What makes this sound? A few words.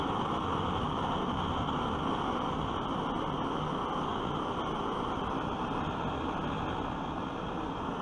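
torch flame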